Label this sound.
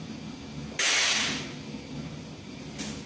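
karate gi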